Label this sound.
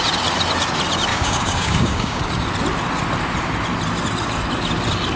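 RC truck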